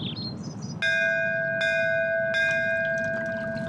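A temple bell struck three times, about three-quarters of a second apart. Each stroke rings on with a clear, steady tone that carries to the end, the first stroke the loudest. It is rung in worship before prayer at a Shiva shrine.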